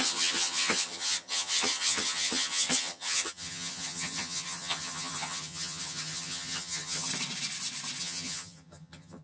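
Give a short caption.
Hand sanding the edge of a plywood board with a sandpaper-faced wooden sanding block, in quick back-and-forth strokes.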